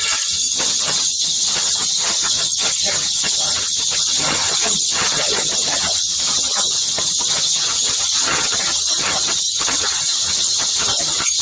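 A steady, loud, high hiss with an even level throughout.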